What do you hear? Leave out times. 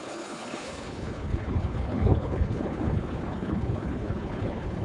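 Car driving along a country road: steady rumbling road and wind noise.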